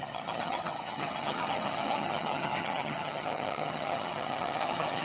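Steady rumble of a heavy diesel engine running at idle, with no distinct knocks or changes.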